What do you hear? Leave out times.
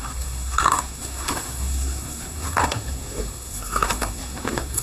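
Biting and chewing a baked clay cup.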